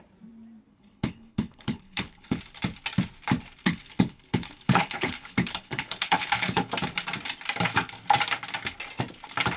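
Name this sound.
clinking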